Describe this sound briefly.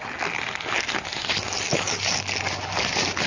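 Plastic poly shipping mailer crinkling and rustling as it is handled and pulled open around a boxed kit, with many small sharp crackles and clicks.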